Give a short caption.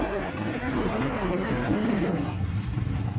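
A bomb bursting in the sea.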